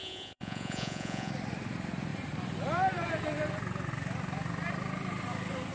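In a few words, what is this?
motorcycle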